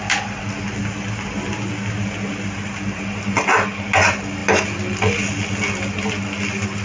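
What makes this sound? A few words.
spoon stirring pan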